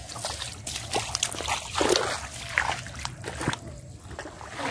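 Several separate wet splashes and slaps as catfish are dropped into and shift about in a red plastic bucket with a little muddy water, over a steady low rumble.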